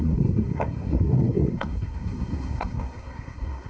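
Low rumble of wind on the microphone, with three sharp knocks evenly spaced about a second apart.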